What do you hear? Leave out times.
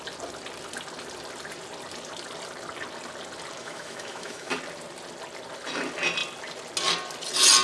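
Chicken curry simmering in a cast-iron pan with a steady low hiss.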